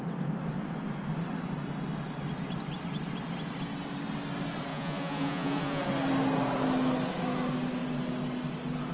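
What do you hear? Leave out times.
Electric RC model biplane, a Nexa DH Tiger Moth with a 540 kV electric motor turning a 13x8 propeller, flying past in the air.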